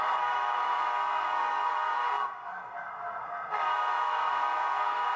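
HO-scale model diesel locomotive's DCC sound decoder sounding its air horn through the model's small onboard speaker: two long, steady blasts with a short gap between them.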